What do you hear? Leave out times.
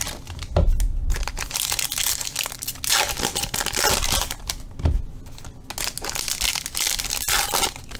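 Silver foil wrappers of Finest baseball card packs crinkling and being torn open by hand, in irregular bursts of rustling.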